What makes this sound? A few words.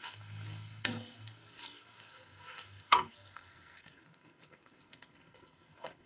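spatula in wok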